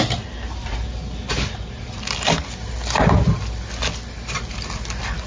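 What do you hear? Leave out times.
A spatula stirring and turning chopped raw cabbage in a pot, with a few scattered knocks and rustles against the pot.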